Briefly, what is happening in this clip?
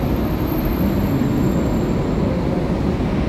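Steady diesel rumble of a double-decker intercity coach manoeuvring under the roof of a bus terminal, mixed with the terminal's constant echoing background noise.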